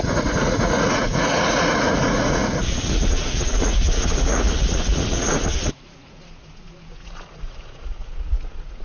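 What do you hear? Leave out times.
Backpacking canister gas stove.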